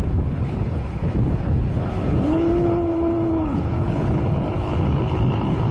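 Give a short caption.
Motorcycle running along a road with wind rushing over the phone microphone, a dense steady rumble.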